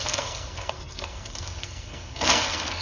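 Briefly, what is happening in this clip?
Plastic zip-top bag crinkling as it is handled around a piston, in two short bursts.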